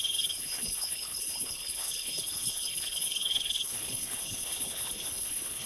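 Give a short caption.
Night-time insects calling.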